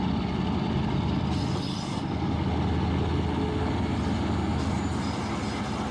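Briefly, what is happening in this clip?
Diesel-hauled passenger train passing: a steady rush of wheel and rail noise.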